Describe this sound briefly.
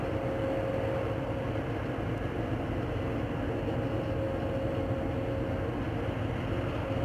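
Steady drone of a large single-boat purse-seine fishing vessel's engines as it passes close by, a low rumble with a steady whine, growing slowly louder.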